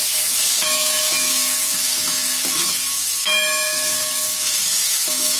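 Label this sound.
frying food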